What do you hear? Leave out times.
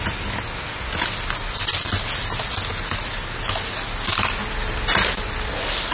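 Keystrokes on a computer keyboard.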